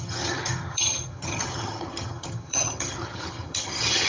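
A metal utensil clinking and scraping against a glass jar: a few light, separate clinks, the sharpest about a second in and again near the end.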